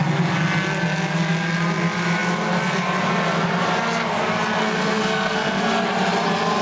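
Mini stock race cars' four-cylinder engines running at speed on the track, a loud steady engine sound that holds its pitch.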